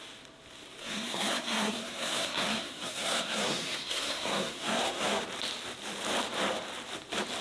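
Dough being worked on a wooden board: rhythmic rubbing strokes, about two a second, starting about half a second in.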